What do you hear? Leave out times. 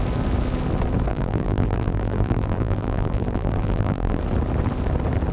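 Motor and propeller hum of a small aircraft, under heavy wind noise on the microphone.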